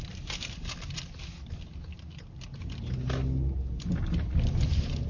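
Hyundai Elantra car driving in traffic, heard from inside the cabin: a steady low engine and road rumble that grows louder about halfway through, with a few light clicks.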